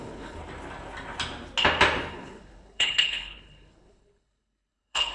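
Steel kitchen utensils clinking against each other over a steady hiss: a few sharp metallic clinks, the loudest about two seconds in, each ringing briefly.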